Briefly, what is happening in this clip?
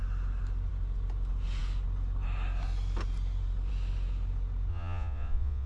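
Semi-truck diesel engine idling steadily, a low, unchanging rumble.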